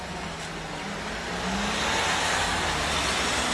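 Street traffic: a car's engine and tyre noise, growing louder about halfway through as a vehicle comes past close by.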